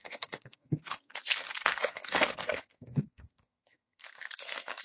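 Plastic and foil trading-card packaging being torn open and crinkled by hand, in two crackling bursts with a short pause about three seconds in.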